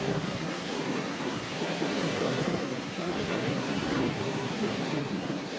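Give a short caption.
Strong wind buffeting the microphone in loud, rumbling gusts, mixed with choppy waves washing against a rocky shore.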